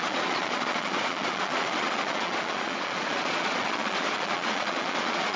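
Whitewater river rapids rushing, a steady, unbroken wash of water noise.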